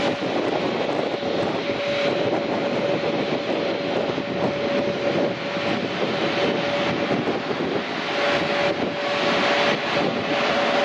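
Airbus A321 jet engines at taxi power as the airliner taxis after landing: a steady rushing noise with a steady mid-pitched whine on top.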